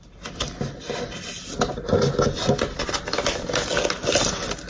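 Paper and plastic packaging rustling and crinkling as small stationery items are handled and sorted, with irregular light clicks and scrapes.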